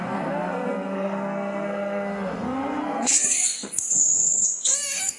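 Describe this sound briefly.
Cattle lowing.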